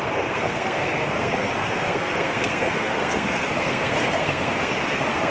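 Muddy floodwater of a wadi in spate after heavy rain, rushing steadily with no break.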